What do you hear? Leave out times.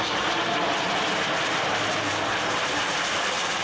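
Twin-turboprop airliner passing low overhead with its landing gear down; its engines and propellers make a steady drone.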